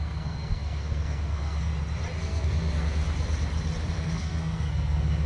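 Diesel engines of race semi trucks idling and creeping under caution, a steady low rumble.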